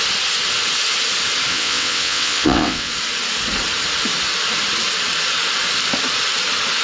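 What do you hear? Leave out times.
Meat pieces frying in oil in a large wok, a steady sizzle.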